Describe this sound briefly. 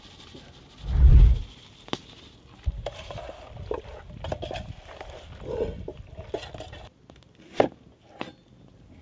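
Food-preparation sounds with no talk: a cleaver chopping onion on a wooden cutting board in a run of crisp knocks, with several heavy low thumps on the board.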